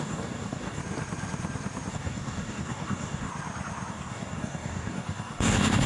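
A low, rapidly pulsing mechanical drone, then, near the end, a sudden much louder rapid rotor beat from a CH-47 Chinook's tandem rotors as the helicopter flies past.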